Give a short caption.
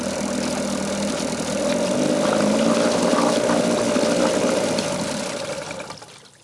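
Small two-stroke outboard motor running on a test run with its propeller in a tub of water.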